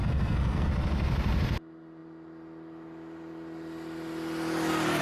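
A loud, low, fluttering rumble cuts off abruptly about two seconds in. It gives way to the logo sound: a hum of steady tones with a whoosh that swells to a peak near the end, the pitch dropping slightly as it peaks, like a vehicle passing by.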